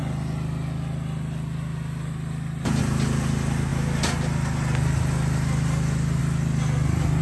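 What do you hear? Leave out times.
Riding lawn mower's small engine running at a steady speed.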